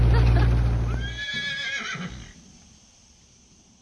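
A digger's engine running steadily until it drops away about one and a half seconds in, overlapped by a single horse whinny lasting about a second; after that only faint background.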